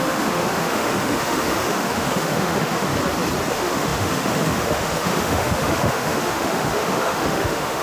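Heavy rain pouring in gusty wind: a steady rushing hiss of rain.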